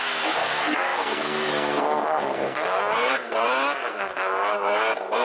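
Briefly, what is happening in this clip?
Rally cars, among them a BMW E36 3 Series, a Mitsubishi Lancer Evolution and an Opel Manta, passing one after another at full throttle. The engines rev hard, their pitch climbing and dropping repeatedly through gear changes and lifts off the throttle.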